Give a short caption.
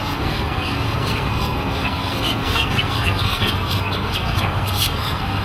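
Mercury 125 hp outboard driving the boat along, a steady low engine rumble under a wash of water and wind noise.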